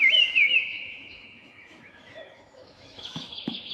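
A bird calling: a quick run of rising chirps, then a fading trailing call, and fainter calling again later. A few faint knocks come near the end.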